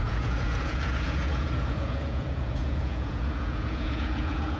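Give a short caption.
Special railroad inspection train running away down the main line, a steady rumble of wheels on rail with no horn.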